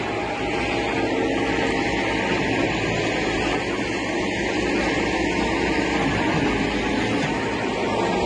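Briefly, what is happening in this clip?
Trailer-mounted concrete pump and concrete mixer truck running while the pump is fed: a loud, steady machine drone.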